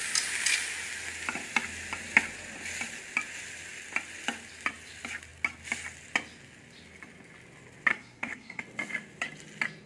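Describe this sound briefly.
A small metal utensil clicks and scrapes in a miniature stainless-steel frying pan as chopped garlic and red chili are stirred.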